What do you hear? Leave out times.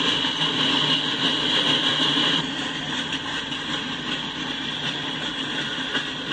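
Freight train of covered hopper cars rolling past at speed: a steady, loud rumble and rattle of wheels on the rails.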